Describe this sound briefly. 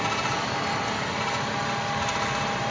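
John Deere 6155R tractor running under load while pulling a plough, heard from inside the cab: a steady engine and drivetrain drone with a whine on top. It grows louder and quieter several times as the work goes on.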